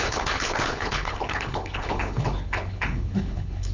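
A small group applauding, the clapping loudest at the start and dying away over the first couple of seconds.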